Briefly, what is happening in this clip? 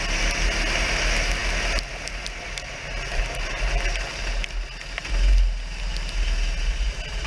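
Racing kart engine heard from the kart's own onboard camera, its note rising and falling as the driver opens and lifts off the throttle through the corners, over a heavy low rumble, on a wet track.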